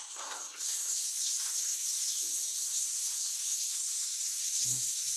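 Water spraying from an overhead shower head of a newly fitted wall shower mixer, a steady hiss that comes on about half a second in as the mixer's valve is opened.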